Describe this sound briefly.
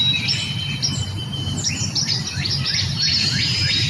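Many small birds chirping and whistling over a low, steady background rumble.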